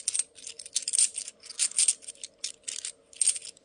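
British 50p coins clinking against one another as they are handled and sorted, a quick run of about a dozen sharp, bright clicks.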